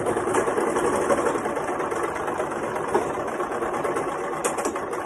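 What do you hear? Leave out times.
Small electric household sewing machine stitching fabric.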